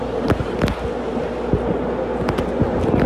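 Steady hum and rumble inside a tram car, with several sharp clicks and knocks, the rumble growing louder near the end.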